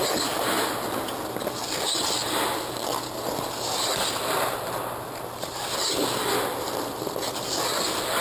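Hockey goaltender's skate blades carving and scraping the ice in repeated pushes across the crease, a sharp scrape about every two seconds, each with a dull knock of the leg pads.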